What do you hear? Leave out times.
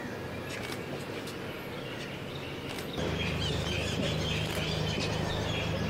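Outdoor ambience with small birds chirping.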